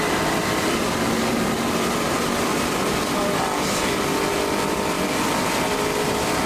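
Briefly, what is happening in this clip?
Car engine and road noise heard from inside a Chevrolet Camaro's cabin.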